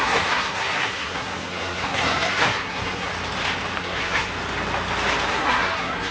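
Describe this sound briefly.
Caterpillar 330C hydraulic excavator's diesel engine running steadily under load while its demolition grapple tears into a building.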